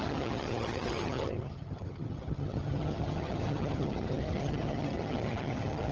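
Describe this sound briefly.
Rough sea waves surging and breaking over rocks, with wind buffeting the microphone.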